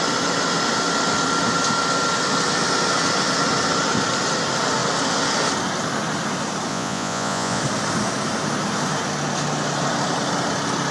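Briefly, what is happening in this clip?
Heavy diesel truck engines running steadily while a heavy wrecker's boom pulls a jackknifed semi-trailer back onto the road.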